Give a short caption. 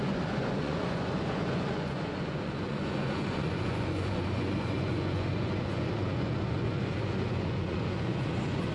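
Jet aircraft engines running loud and steady.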